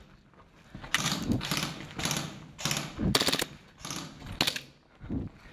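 Full-auto airsoft Glock 18C gas blowback pistol firing a string of short rapid bursts, about a dozen, with brief gaps between them.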